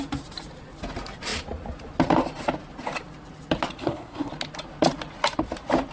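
Wireless access point accessories being packed back into their cardboard box by hand: scattered light knocks, taps and rustles of cardboard, plastic and metal parts, the loudest knock about two seconds in.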